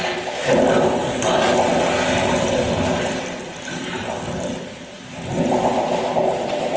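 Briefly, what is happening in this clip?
Performance soundtrack of dense, rushing, water-like noise over a low steady drone.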